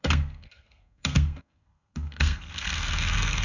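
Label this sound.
Lego gear train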